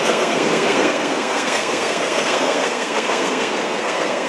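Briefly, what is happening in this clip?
Freight cars of a passing CSX freight train (boxcars and tank cars) rolling by: the steady, continuous noise of steel wheels running on the rails.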